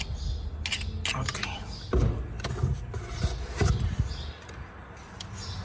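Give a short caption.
Quick series of small metallic clicks, taps and clinks from hand tools and loose metal pieces being picked out around a manual transmission's clutch release bearing, which has fallen apart.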